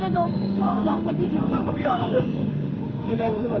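High-pitched voices chattering over a steady low hum of road traffic.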